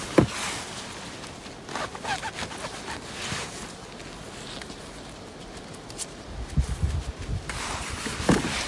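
Irregular rustling and crunching of footsteps moving through forest undergrowth, with a sharp click about half a second in. A low rumble on the microphone runs through the last couple of seconds.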